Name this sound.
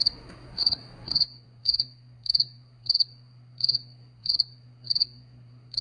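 cricket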